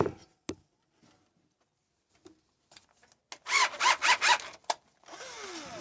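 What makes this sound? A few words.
cordless drill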